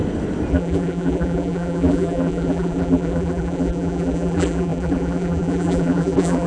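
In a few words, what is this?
train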